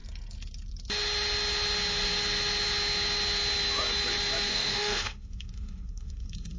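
Cordless drill running at steady speed as it bores into a sailboat's fibreglass keel to drain trapped water, starting about half a second in and stopping suddenly about four and a half seconds in.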